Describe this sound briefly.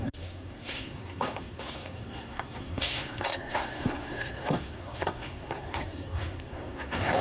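Irregular clicks, knocks and rattles from a car subwoofer amplifier board and its aluminium heatsink being handled on a workbench.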